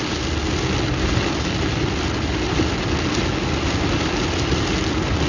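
Heavy rain beating steadily on a car's roof and windshield, mixed with engine and wet-tyre road noise, heard from inside the moving car.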